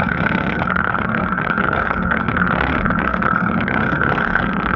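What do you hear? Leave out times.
Steady rolling noise from a Gazelle Paris C7 e-bike on the move: tyre and wind noise with a constant high hum and a lower hum, unbroken throughout.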